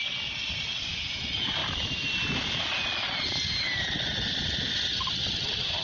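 Synergy 766 electric RC helicopter flying and coming down to hover low, a high whine over the rush of its rotor blades. The whine's pitch glides down a few times and is loudest about three seconds in.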